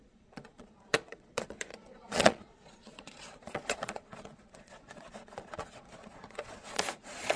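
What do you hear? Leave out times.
Handling and opening a cardboard toy box: scattered clicks, taps and knocks of cardboard and plastic.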